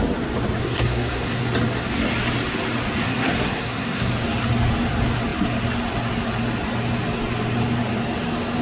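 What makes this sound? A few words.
frying chicken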